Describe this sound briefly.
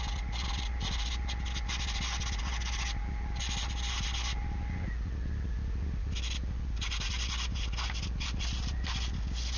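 Charcoal scratching and rubbing across drawing paper in quick, irregular strokes, faint, over a low steady hum.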